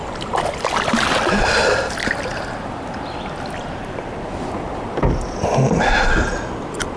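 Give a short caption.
A hooked Alabama bass splashing and sloshing at the surface as it is played and lifted from the water beside a plastic kayak.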